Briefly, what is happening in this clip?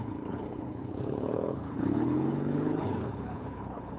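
Motorcycle engines running in slow traffic.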